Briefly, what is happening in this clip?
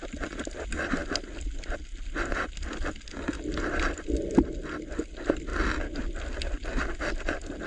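Underwater sound picked up by a camera held below the surface: a steady, muffled rumble of water moving against the housing, with many sharp clicks and knocks as the gear is handled.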